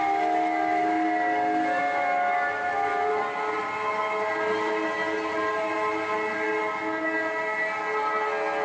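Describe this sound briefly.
Long held tones from the exposed strings of a stripped piano frame, sustained by small devices pressed onto the strings.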